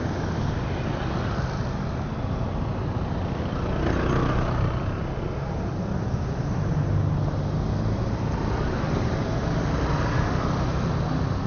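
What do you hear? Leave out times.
Street traffic: motorcycles and cars passing close by, a steady engine and tyre rumble that swells each time one goes past.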